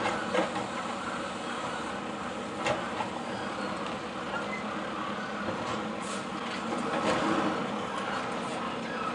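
Automated side-loader garbage truck running, its hydraulic arm tipping a wheeled trash cart into the hopper and setting it back down, with a few sharp knocks of the cart near the start and about two and a half seconds in. The truck then pulls forward.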